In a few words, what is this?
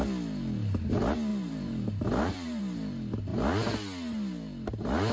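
motorcycle engine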